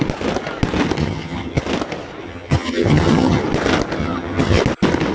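Aerial firework shells bursting overhead in a rapid, irregular series of sharp bangs, about a dozen over a few seconds.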